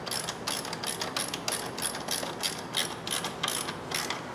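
Ratchet wrench clicking as it tightens a car battery's negative terminal clamp: a quick, uneven run of sharp clicks, about four or five a second.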